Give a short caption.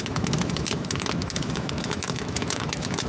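Bacon and eggs frying in a steel pan over a campfire, sizzling, with a wooden spatula stirring and scraping in the pan.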